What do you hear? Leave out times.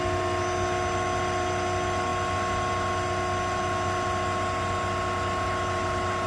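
Truck-mounted Auto Crane service crane running during boom operation: a steady mechanical whine over a low hum that shifts slightly in pitch several times as the crane's functions change.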